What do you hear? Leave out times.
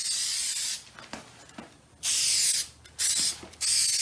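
Aerosol can of 3M Super 77 spray adhesive hissing as it coats carpet and the inside of a steel cabinet door.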